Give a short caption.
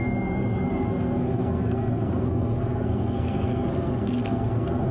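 Kitchen extractor hood fan running with a steady, unchanging hum.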